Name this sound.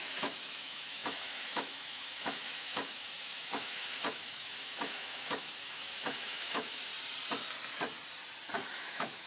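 steam pump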